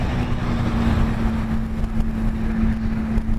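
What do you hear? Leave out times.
Wind rushing over the microphone and road noise from a road bicycle riding at speed in a group.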